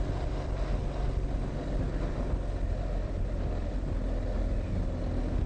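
BMW R1200GS boxer-twin motorcycle engine running at a steady speed while riding, with a constant rush of wind noise.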